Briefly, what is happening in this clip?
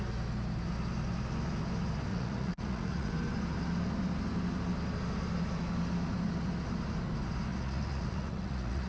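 Fendt 926 Vario's six-cylinder diesel engine running steadily, heard from inside the tractor cab.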